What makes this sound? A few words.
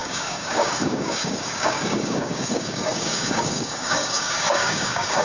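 steam locomotive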